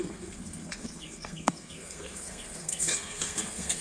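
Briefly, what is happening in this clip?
A metal spatula scraping and clinking against a metal kadai as a cucumber, potato and prawn curry is stirred and sautéed down, over a low sizzle from the pan.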